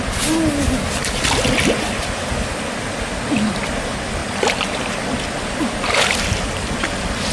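River water flowing steadily, broken by several sharp splashes as a hooked fish thrashes in the shallows and is grabbed and lifted out by hand.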